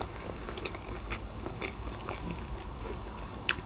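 Close-miked chewing of soft sweets: small wet mouth clicks and smacks, with one sharper click near the end.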